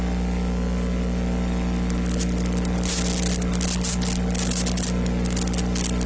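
Steady electrical mains hum with a constant hiss, the background noise of a silent archival film transfer, with bursts of crackling static from about two seconds in until about five and a half seconds in.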